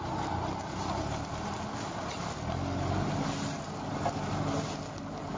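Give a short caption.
Mahindra Arjun Novo 605 tractor's diesel engine running steadily.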